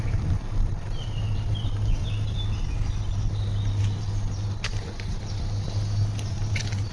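Steady low rumble of wind and riding noise on a phone microphone carried on a moving bicycle, with faint bird chirps about one and a half seconds in and a few sharp clicks in the second half.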